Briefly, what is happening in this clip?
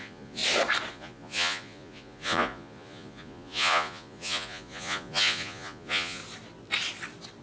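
Silicone spatula stirring and folding corn starch into mashed potatoes in a glass bowl.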